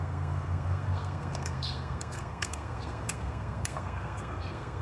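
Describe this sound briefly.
Scattered light clicks and ticks of a steel bicycle brake cable and brake arm being handled as the new rear brake cable is threaded through, over a steady low hum.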